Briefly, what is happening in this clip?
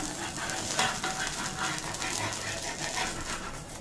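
Mung dal chilla sizzling quietly on a tawa while a spatula scrapes and works under its edge to loosen it for flipping.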